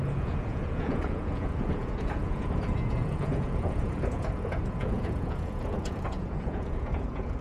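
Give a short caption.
City street traffic: vehicle engines running and passing, with a low engine hum that swells and fades several times.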